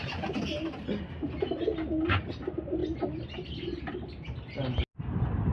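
Domestic pigeons cooing, low wavering calls, with a few sharp clicks. The sound drops out for an instant near the end.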